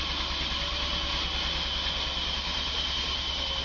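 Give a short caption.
Large vertical band sawmill running, its blade cutting through a log on the carriage: a steady machine drone with a high whine and hiss over a low hum.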